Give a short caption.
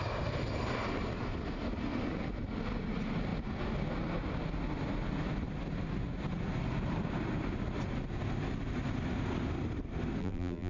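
Airbus A321's twin CFM56 turbofan engines at takeoff thrust as the airliner rolls down the runway, lifts off and climbs away.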